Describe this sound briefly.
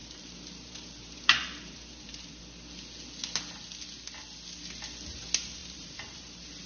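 Finely diced onion frying in butter in a pan, a steady sizzle. A spatula scrapes and knocks against the pan now and then as the onion is stirred.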